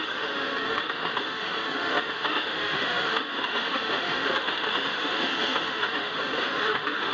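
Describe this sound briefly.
Freight train of tank cars rolling steadily past: a constant rush of steel wheels on rail, with faint clicks now and then as wheels cross rail joints.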